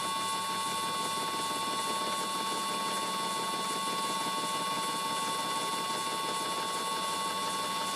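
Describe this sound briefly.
An 80 mm indexable-insert face mill turning in a vintage Karger lathe's spindle and milling across a metal block. It makes a steady whine of several pitches over an even rough cutting noise. This is a light final pass taken to improve the surface finish.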